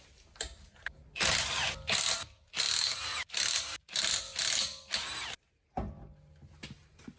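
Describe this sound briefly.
Metallic clicks, clanks and ratcheting from a car being raised on a trolley jack and a rear wheel being taken off.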